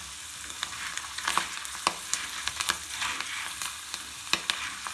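Dried chickpeas deep-frying in hot oil: a steady sizzle with sharp, irregular pops and crackles as the chickpeas puff up and spatter oil. The loudest pop comes right at the end.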